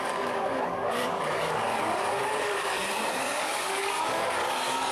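Drag-race car launching from the start line and accelerating hard down the strip, its engine running at high revs with the pitch rising and falling.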